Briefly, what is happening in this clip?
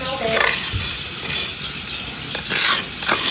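A spatula scraping residue out of a metal saucepan: irregular short scrapes and a few sharp clicks.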